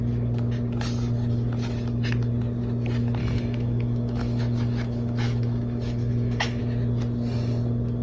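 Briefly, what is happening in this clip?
Sculpting tools working polymer clay (Sculpey): scattered small clicks, taps and scrapes, over a steady low hum.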